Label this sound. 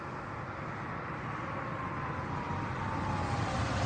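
car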